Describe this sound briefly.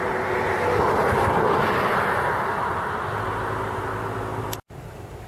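A road vehicle driving past.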